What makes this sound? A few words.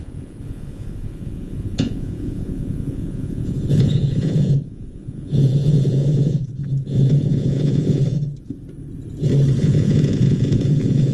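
wood lathe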